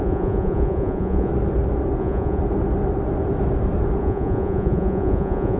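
A steady low mechanical rumble with a constant hum over it, unchanging throughout.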